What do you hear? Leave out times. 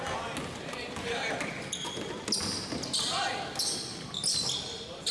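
Basketball game in a gym: the ball bouncing repeatedly on the hardwood court amid players' voices and calls, echoing in the large hall.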